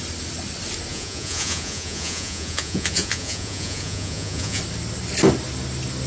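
Scattered light clicks and knocks, with one sharp knock about five and a half seconds in, over a low steady hum.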